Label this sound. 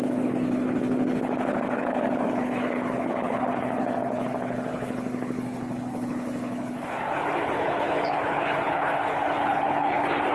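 train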